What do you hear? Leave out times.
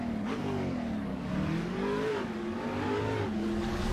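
Car engine accelerating hard, its pitch climbing and dropping back several times.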